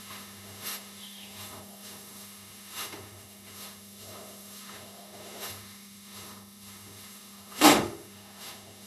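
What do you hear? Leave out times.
Silicone spatula stirring and scraping a moist coconut and chhana filling around a non-stick pan, with a soft sizzle as the sugar syrup cooks off.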